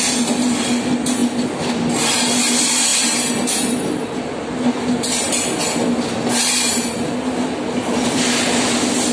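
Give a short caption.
Passenger coaches of a departing Indian Railways express train rolling past close by: a steady rumble and hum, wheels clattering over the rail joints, and repeated short high screeches.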